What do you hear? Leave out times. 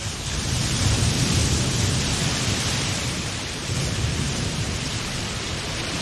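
Sea waves breaking.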